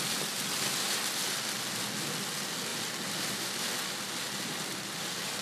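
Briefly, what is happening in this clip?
Heavy rain pelting a moving car's roof and windshield, heard from inside the car, over the low steady rumble of tyres on a wet road.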